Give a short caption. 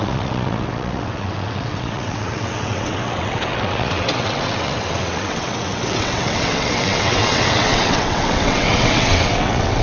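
A Vespa 946 scooter's small single-cylinder engine running at low speed under steady outdoor noise, with indistinct voices in the background.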